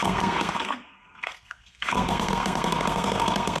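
Ryobi SS30 string trimmer's small two-stroke engine running in two spells: about a second, a short lull, then nearly two seconds more.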